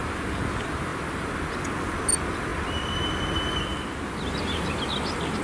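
Regional electric multiple unit at the platform, a low steady rumble as it stands and starts to pull away. A single steady high tone sounds for about a second near the middle, and small birds chirp briefly.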